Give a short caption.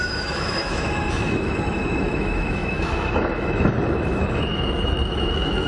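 Subway train rumbling into an underground station.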